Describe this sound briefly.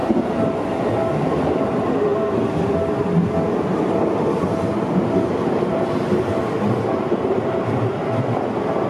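Seibu 20000 series electric commuter train running past close by, with a steady rumble of wheels on rail and some clacking over the rail joints. A faint whine slowly falls in pitch as it goes.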